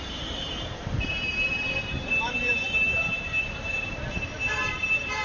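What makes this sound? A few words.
street traffic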